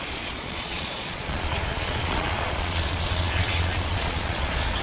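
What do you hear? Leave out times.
Garden hose spray nozzle running faintly, water hissing onto wet potting mix in small plastic pots.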